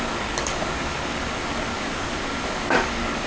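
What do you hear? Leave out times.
Passing freight train of grain hopper cars.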